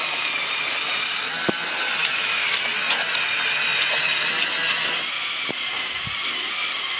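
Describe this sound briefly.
Small electric motors and plastic gearing of a LEGO Technic model truck whining steadily, the pitch wavering as the load changes.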